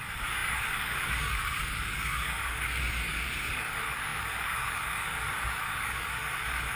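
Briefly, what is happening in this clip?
Rushing wind buffeting a helmet-camera microphone during a fast speed-riding descent, a steady roar that swells and eases.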